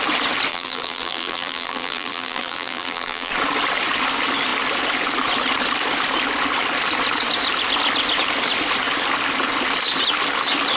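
River water running and trickling steadily. In the last few seconds a run of short, high chirps sounds over it.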